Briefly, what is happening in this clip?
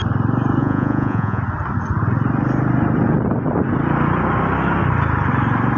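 Motor vehicle engine running, with wind and road noise, while riding along a busy city road.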